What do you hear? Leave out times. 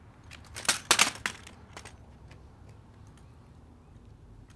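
Drill rifle being spun and caught by hand, with light knocks and clicks of hands striking the rifle throughout.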